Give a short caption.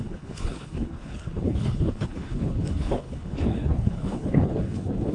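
Wind buffeting the microphone of a camera riding on a road bicycle, rumbling in uneven gusts.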